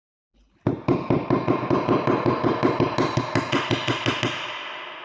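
Quick, even hammer blows on a metal wire laid across a steel nut clamped in a vise, flattening the wire: about twenty sharp metallic strikes at roughly five a second, starting about a second in, with a metallic ring that lingers and fades after the last blow.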